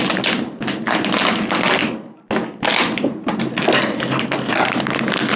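Clear plastic candy bag crinkling and crackling as it is handled, a quick run of crackles and clicks broken by a couple of short pauses.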